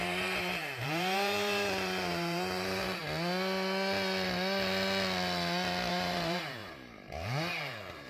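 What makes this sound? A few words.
chainsaw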